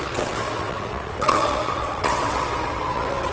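Sharp clicks of hard objects striking, three times, the later two each followed by a short ringing tone, over a steady low hum.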